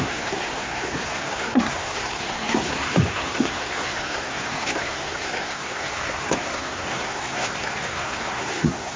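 Steady rushing of a flowing creek, with a few short scattered knocks over it.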